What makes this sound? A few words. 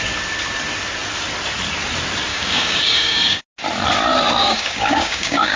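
pig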